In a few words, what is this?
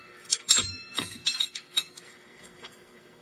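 metal clinks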